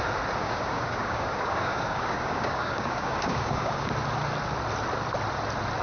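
Steady rush of river current. About three seconds in there is a faint knock, and near the end the sound cuts to a lower, quieter rumble.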